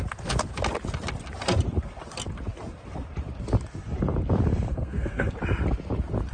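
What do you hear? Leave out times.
Wind buffeting the microphone on a small fishing boat, with scattered knocks, clunks and rustles of handling.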